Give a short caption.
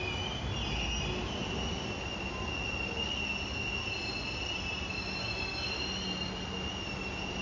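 Coal train cars rolling past on the rails, their wheels squealing in one steady high screech over a continuous low rumble.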